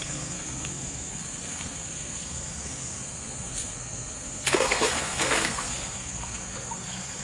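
Water splashing once, suddenly and briefly, about four seconds in, over a steady high-pitched hiss in the background.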